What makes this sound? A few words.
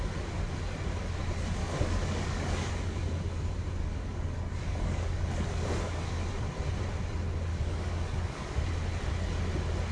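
ocean waves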